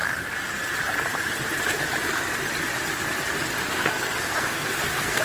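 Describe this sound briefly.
Stream water running steadily, a constant rushing flow with no break.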